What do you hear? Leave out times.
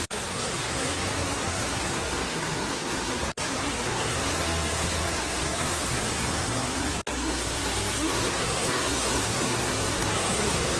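Steady, dense hiss of heavy rain and tyre spray from freeway traffic on wet pavement, with the low drone of passing semi trucks underneath. The sound breaks off for an instant several times.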